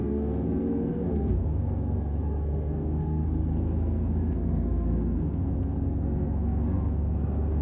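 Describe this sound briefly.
Optare Solo SR single-deck bus's diesel engine heard from inside the passenger cabin.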